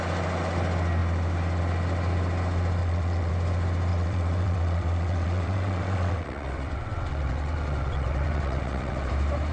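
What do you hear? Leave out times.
Heavy diesel engine of an earthmoving machine running under load.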